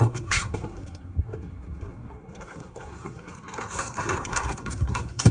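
Irregular knocks and rustling as gear is handled in a cooler box on a small fibreglass boat, with a quick run of knocks near the end.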